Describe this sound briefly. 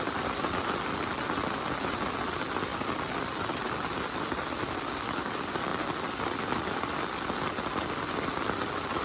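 Heavy rain falling steadily, a dense even patter of drops on the ground and surrounding surfaces with no break or change.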